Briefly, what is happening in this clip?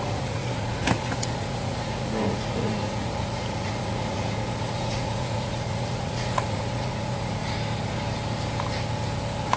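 Steady hum of a running engine, holding several fixed pitches, with a few sharp pops from the wood campfire.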